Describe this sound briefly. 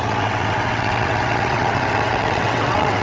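Farmall M tractor's four-cylinder engine running steadily as it tows a tractor-pull weight sled along the track, its low hum getting louder and quieter in turns.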